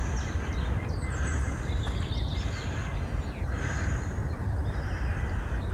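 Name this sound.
birds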